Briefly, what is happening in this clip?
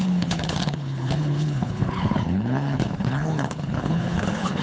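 Rally car engines at full throttle. First a Porsche 911 rally car accelerating hard.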